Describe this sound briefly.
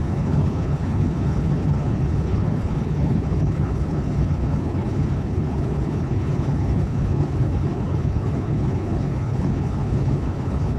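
Steady engine and road noise heard from inside the cab of a vehicle on the move, with a constant low drone.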